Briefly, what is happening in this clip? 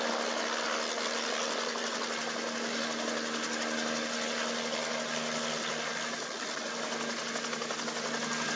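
Bell 47G2 helicopter running at hover power, its 260 hp Lycoming piston engine and two-blade main rotor giving a loud, steady mechanical chatter as it lifts off and hovers low.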